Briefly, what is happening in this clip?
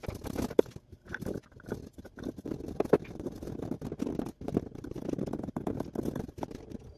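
Wooden hand rammer tamping molding sand into a wooden casting flask: a busy run of dull thuds and gritty scraping.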